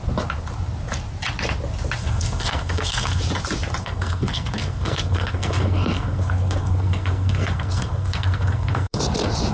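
Hens pecking at feed in a plastic feeder and in the litter: many quick, irregular taps and clicks.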